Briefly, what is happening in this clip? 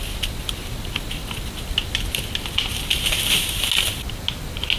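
Two whitetail bucks sparring, their antlers clicking and clacking together in irregular light taps.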